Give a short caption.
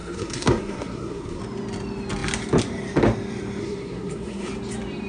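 Several sharp plastic knocks and clicks as a blender jar and its lid are handled and the jar is set onto the blender base, over a steady low hum. The blender motor is not running.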